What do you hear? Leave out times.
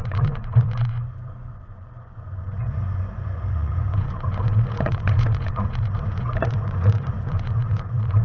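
Off-road vehicle engine running low and steady while crawling over a rocky trail, with frequent clicks and knocks of rocks and gravel under the tyres.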